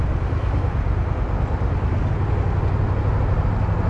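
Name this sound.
road noise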